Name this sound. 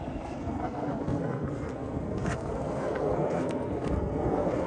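truck engine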